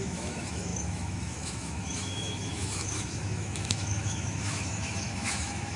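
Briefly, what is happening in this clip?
Outdoor background.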